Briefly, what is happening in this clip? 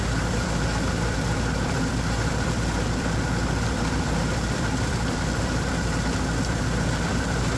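Holder orchard tractor's engine running at a steady speed while mowing.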